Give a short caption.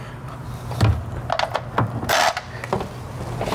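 Cordless ratchet running in two short bursts to spin 10 mm bolts out of an engine's wiring tray. Between the bursts come sharp clicks and clinks of the socket and bolts against metal.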